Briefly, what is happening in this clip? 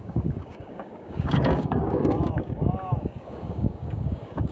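Gusty wind buffeting the phone microphone on an open boat, a low, uneven rumble.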